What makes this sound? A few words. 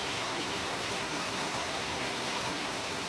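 noise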